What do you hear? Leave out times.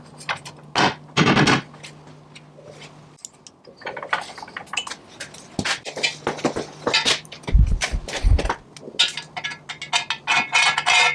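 Cast-iron and steel parts of an early-1900s W.F. & John Barnes No. 5 velocipede lathe being handled and fitted by hand: scattered metal clinks and knocks.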